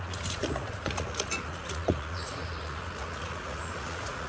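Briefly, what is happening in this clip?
Gray squirrel's claws scratching and clicking lightly on a log and a metal pan, over a low steady hum.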